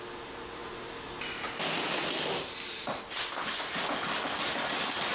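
A crisp packet crinkling and rustling: a loud burst of crinkling about one and a half seconds in, then rapid crackles until the end.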